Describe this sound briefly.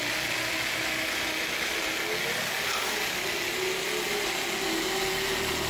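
Electric drill spinning a wooden strip through a hole in a box-end wrench held in a vise, shaving it round into a dowel: motor whine over the rasp of wood being cut.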